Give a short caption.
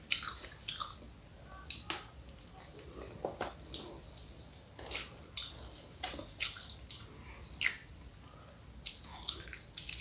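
A person chewing and biting raw young jengkol, fresh lettuce and crisp fried salted fish with rice: many short, irregular crunches.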